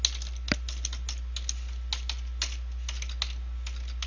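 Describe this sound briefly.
Computer keyboard being typed on: irregular keystrokes.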